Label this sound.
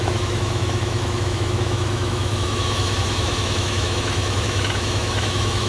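car engine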